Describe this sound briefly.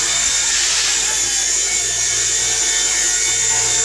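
Small electric RC helicopter flying: a steady high-pitched whine of its motor and spinning rotor blades.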